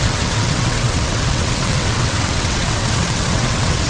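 Steady, loud rush of a small waterfall pouring down a rock chute and churning white water into the pool, close to the microphone.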